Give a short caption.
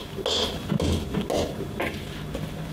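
A hand kneading soft, sticky yeast dough in a bowl.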